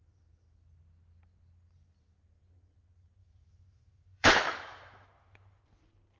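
A single .22 LR rifle shot from a Smith & Wesson M&P 15-22 with a 16-inch barrel, a sharp crack about four seconds in whose echo dies away over about a second.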